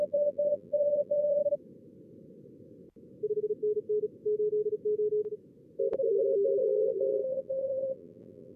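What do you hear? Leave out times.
Morse code (CW) tones from a simulated two-radio contest, with the operator's transmit sidetone and the callers' replies, sent fast in short groups over steady receiver hiss. Two main pitches, one higher and one lower, alternate as the two radios take turns.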